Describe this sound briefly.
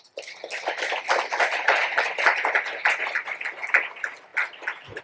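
Audience applauding.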